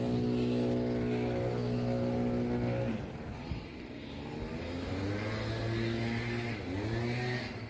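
An engine runs at a steady pitch, then drops about a third of the way in and climbs in pitch twice, with a brief dip before the second climb.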